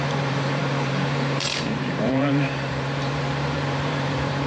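A small metal part clinks once on a hard surface about one and a half seconds in, with a brief bright ring, over a steady low hum.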